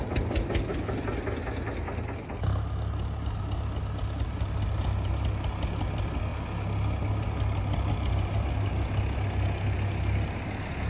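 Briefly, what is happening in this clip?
Diesel tractor engines running under heavy load in a tug-of-war, a steady low thrum of fast firing knocks. The sound changes abruptly a few times.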